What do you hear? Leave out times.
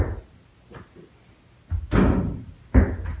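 Footsteps on a wooden floor.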